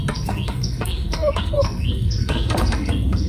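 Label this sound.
bird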